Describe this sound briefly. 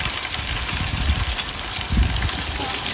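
Stuffed reshte khoshkar pastries frying in a pan with a steady sizzle, with scattered light clicks and taps as pieces are lifted out onto a metal tray.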